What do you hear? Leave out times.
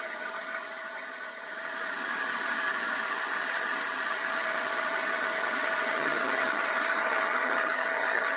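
DataVac electric computer-keyboard duster running: a steady motor whine over a rush of blown air.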